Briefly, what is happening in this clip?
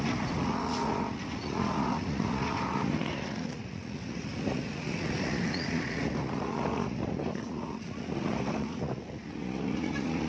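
Dense road traffic heard from a moving motor scooter: motorcycle and car engines running through slow, congested traffic.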